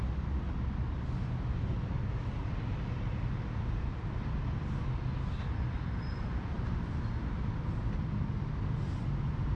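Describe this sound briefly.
Steady low rumble of road traffic.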